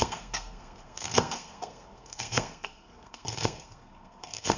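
Kitchen knife slicing through rolled-up cabbage leaves on a plastic chopping board: about five short, sharp cuts, roughly one a second.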